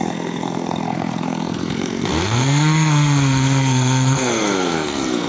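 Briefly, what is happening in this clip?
Two-stroke chainsaw cutting into a rubber tree trunk.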